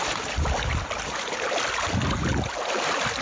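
Shallow river water splashing and sloshing as a large Atlantic salmon thrashes and a wading angler grabs it by the tail, with a few low thuds, getting louder near the end.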